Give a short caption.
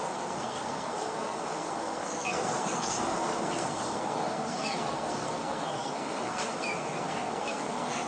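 Outdoor wetland ambience.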